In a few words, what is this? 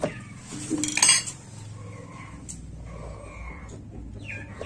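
hand tool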